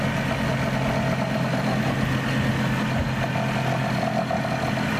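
Pickup truck's GM Vortec engine idling steadily, just after starting.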